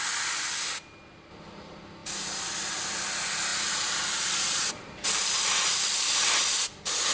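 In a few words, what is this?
spray gun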